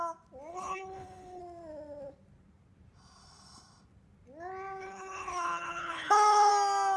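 Rubber screaming-chicken toy being squeezed, giving long shrill honking screams. One cuts off just after the start, another lasts about two seconds, and a long one begins about halfway and turns louder near the end, with a short breathy hiss in the gap.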